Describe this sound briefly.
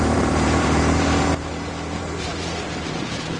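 Motorcycle engine pulling under throttle, heard from the rider's seat, its pitch climbing.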